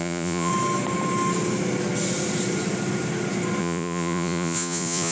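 Automatic tunnel car wash heard from inside the car: steady machinery hum and rumble with water spraying over the car body. A louder hiss sets in about four and a half seconds in, as the wash comes up to the hanging cloth strips.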